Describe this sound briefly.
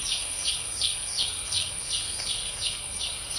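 Forest ambience: a steady high-pitched insect drone.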